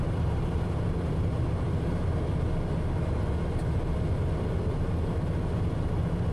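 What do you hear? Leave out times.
2007 Gillig Phantom transit bus's diesel engine and drivetrain running under way, heard from inside the bus.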